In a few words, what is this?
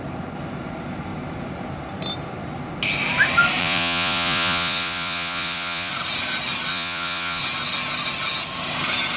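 angle grinder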